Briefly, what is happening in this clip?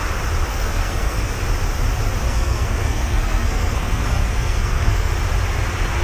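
Jet engine noise from an Airbus A330-300's two Rolls-Royce Trent 700 turbofans at takeoff power during the takeoff roll: a deep rumble with a hiss over it, growing steadily louder.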